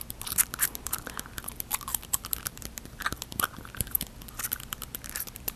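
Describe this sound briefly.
Acrylic fingernails tapping and scraping on front teeth, a fast, irregular run of sharp little clicks, picked up right at the mouth by an earphone microphone.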